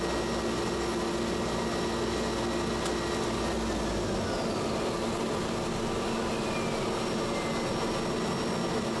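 Cessna Grand Caravan's Pratt & Whitney PT6A turboprop engine running on the ground, heard loud and steady from inside the cockpit. About halfway through, the deep rumble drops away and a faint tone slides down in pitch as the propeller lever is taken toward feather for the prop feather check.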